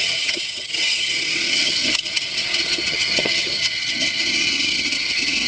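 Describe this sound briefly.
Enduro dirt bike engine running under throttle, heard loud and close from a camera mounted on the bike, its pitch rising and falling as the rider works the trail.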